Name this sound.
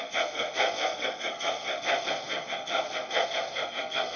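model train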